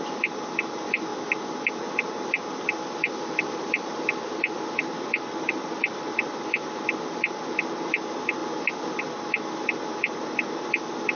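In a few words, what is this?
turn signal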